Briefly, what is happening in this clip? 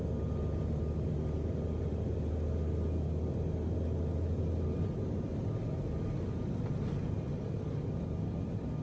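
Steady low rumble of an airliner cabin as the plane taxis, with the hum of the engines and rolling wheels heard from inside.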